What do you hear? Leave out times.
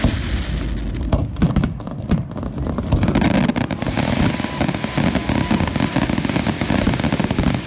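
Aerial fireworks display.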